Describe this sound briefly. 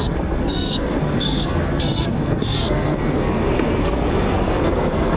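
Wind rushing over the microphone of a paraglider in flight, with the flight variometer beeping to signal lift.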